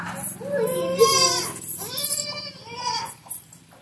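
A baby goat bleating twice, two drawn-out wavering calls about a second long each.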